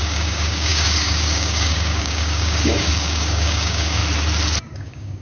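Chicken pieces sizzling as they fry in oil and masala in a pan, a steady sizzle over a low hum: the bhuna stage, fried until the oil separates. The sound cuts off suddenly about four and a half seconds in, leaving a much quieter background.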